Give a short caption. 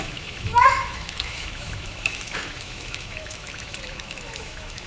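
Samosa pockets deep-frying in hot oil: a steady sizzle with many small crackles and pops.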